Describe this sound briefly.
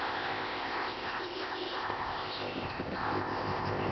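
Scania R620's V8 diesel engine running as the truck drives on the road, its note rising and falling again and again.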